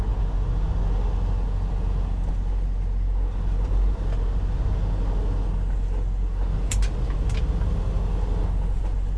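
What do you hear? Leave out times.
Freightliner Cascadia semi truck's diesel engine and road noise heard from inside the cab: a steady low rumble while driving.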